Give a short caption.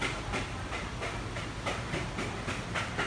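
Salmon fillets being handled and cut with a long knife on a wooden cutting board: a run of short, irregular taps and scrapes over a steady low hum.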